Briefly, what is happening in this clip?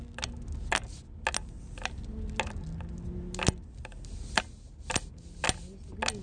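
Inside the cab of a 2005 Ford Explorer Sport Trac in the rain.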